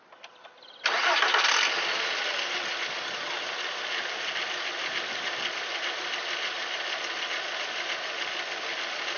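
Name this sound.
car engine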